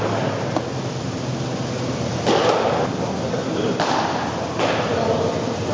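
Baseballs being hit and caught: a few sharp knocks, one to two seconds apart, over a steady background din.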